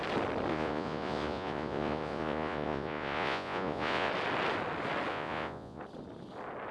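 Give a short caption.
Wind buffeting the microphone of a skier's camera, mixed with skis hissing and scraping over packed snow.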